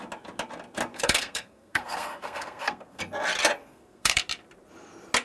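Sharp metallic clicks and short scraping rubs as a metal expansion-slot bracket is worked loose at the back of a steel PC case to free the graphics card.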